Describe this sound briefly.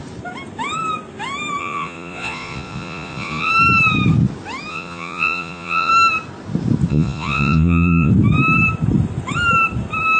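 Animal sounds.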